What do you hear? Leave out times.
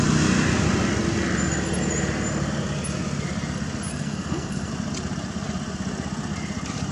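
An engine running.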